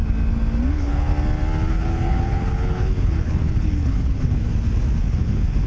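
Kawasaki Ninja 300 parallel-twin engine under way: its note steps up about half a second in, climbs steadily as the bike accelerates, then falls away over the next couple of seconds as the throttle rolls off. Wind rumbles heavily on the microphone underneath.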